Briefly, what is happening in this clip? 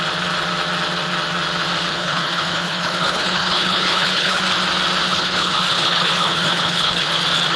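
Electric motors and propellers of an FPV aircraft running continuously, picked up by the onboard camera with airflow hiss.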